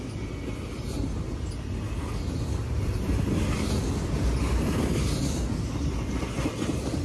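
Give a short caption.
Double-stack intermodal freight train of container-laden well cars rolling past.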